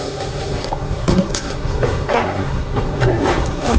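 Bar-room background with a steady low hum and three sharp knocks about a second apart, from bottles and glassware being handled while a drink is made.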